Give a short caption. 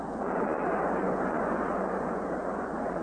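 Large stadium crowd roaring, muffled and narrow in range like an old film soundtrack.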